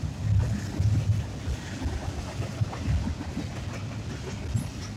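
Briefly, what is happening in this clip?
Union Pacific freight cars rolling past, a steady low rumble with irregular clacks and knocks from the wheels over the rail joints.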